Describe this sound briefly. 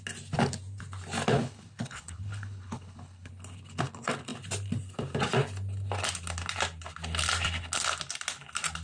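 Clear plastic wrapping crinkling and tearing in irregular bursts as an action camera's cardboard box is unwrapped and handled, with a few sharper knocks. A low hum sits underneath.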